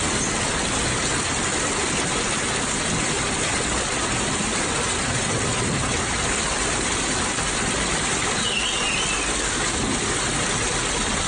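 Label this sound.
running water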